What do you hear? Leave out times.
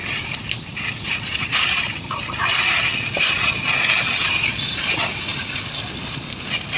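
Soft handling noise, rustling and squishing with small clicks, as raw chicken pieces are pushed onto a wooden skewer.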